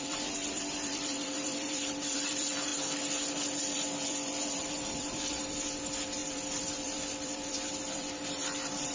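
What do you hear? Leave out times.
Electric pressure washer running: its pump motor hums steadily under the hiss of the high-pressure water jet spraying a motorcycle.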